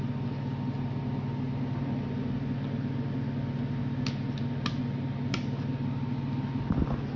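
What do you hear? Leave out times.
Small plastic clicks as a flat ribbon cable is handled and pushed into a TV main board's connector, over a steady background hum.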